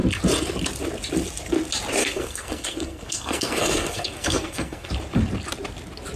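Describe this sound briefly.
Close-up eating sounds: wet chewing and irregular lip smacks as a mouthful of spicy cooked pork large intestine is chewed.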